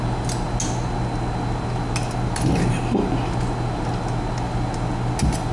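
A few light clicks and taps from small drone parts being handled and fitted by hand, the loudest about two and a half seconds in, over a steady low hum.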